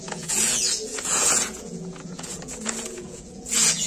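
Sharpness test: the steel edge of a hand-forged celurit sickle slicing through sheets of paper, three short papery swishes.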